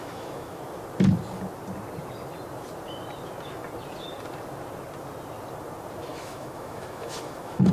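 Two dull wooden thunks about six and a half seconds apart, the second the louder: a long board knocking against and being set down on a timber deck frame.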